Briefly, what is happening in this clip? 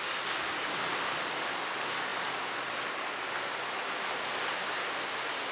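Sea surf breaking on the shore.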